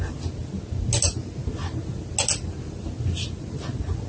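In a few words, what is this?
clicking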